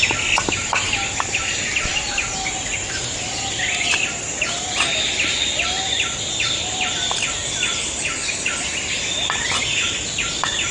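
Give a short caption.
Scattered sharp knocks of a steel knife on a wooden cutting board as small fish are scaled and their heads chopped off.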